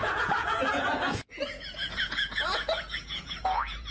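Laughter from several people, broken off suddenly about one and a half seconds in and then starting up again.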